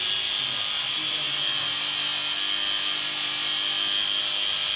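Handheld power tool with an abrasive wheel grinding through metal, throwing sparks: a steady high-pitched whine over a continuous grinding hiss.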